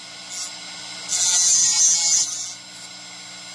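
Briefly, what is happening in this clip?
The carbide teeth of a Diablo oscillating multi-tool blade being ground on the spinning grooved grinding wheel of a Tiger's Teeth blade sharpener.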